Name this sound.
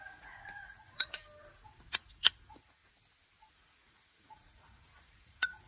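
rooster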